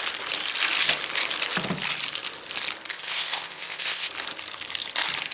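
Clear plastic wrapping crinkling irregularly as hands pull it off a handheld vacuum cleaner's coiled power cord.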